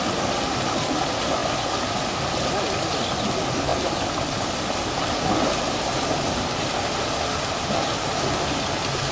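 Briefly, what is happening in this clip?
Steady rushing of water from an artificial waterfall pouring down a rock face into a pool.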